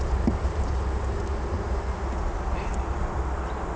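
Sicilian (Sicula) honeybees humming in an opened wooden hive, the restless hum of a queenless colony that the beekeeper hears as a sign the colony is not in order. One short knock about half a second in.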